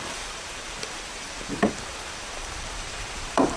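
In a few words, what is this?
wood knocking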